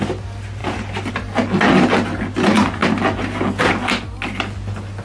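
Handling noises from an Epson XP-5200 inkjet printer's plastic casing: a few scattered knocks and clicks as it is gripped, shifted and its top parts touched, over a steady low hum.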